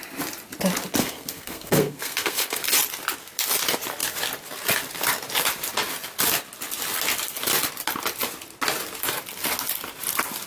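Newspaper and plastic wrapping crinkling and rustling in the hands as a packed plant cutting is unwrapped, in quick irregular crackles.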